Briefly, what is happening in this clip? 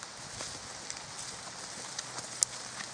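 Hands scraping and pulling loose soil, leaves and twigs out of a blocked badger sett entrance: a steady rustle of earth and debris with scattered small crackles and snaps.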